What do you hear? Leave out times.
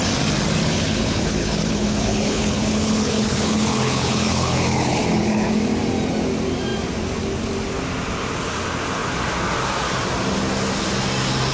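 Road traffic going by below.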